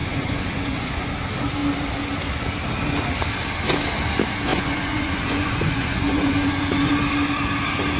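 Heritage train running slowly, heard from on board: a steady rumble with a low hum that comes and goes, and a few light clicks about halfway through.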